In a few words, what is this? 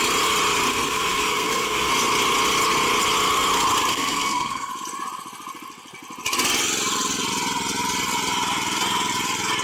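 tiller engine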